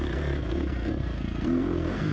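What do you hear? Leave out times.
A 2023 KTM 350 XC-F's single-cylinder four-stroke dirt bike engine running continuously as the bike is ridden, at a steady level with a slightly wavering note.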